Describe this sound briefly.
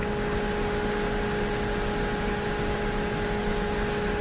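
Room tone: a steady hiss with a low, even electrical hum.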